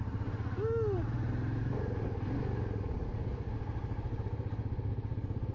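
Royal Enfield Meteor 350's single-cylinder engine running steadily under way, with a fast, even pulse from its firing strokes.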